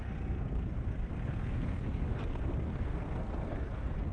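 Massey Ferguson tractor's diesel engine running hard and steadily under heavy load, hauling an overloaded trolley up a sandy slope.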